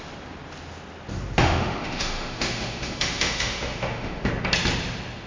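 A door shuts, then hands bang on its glass pane in a fast, uneven run of about a dozen thumps lasting some three and a half seconds.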